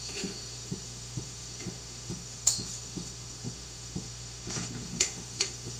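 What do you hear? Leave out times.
Gulab jamun balls deep-frying in oil in an iron kadai, a steady sizzle, with scattered clinks and scrapes of a metal spoon and slotted spatula against the pan as the fried balls are scooped out.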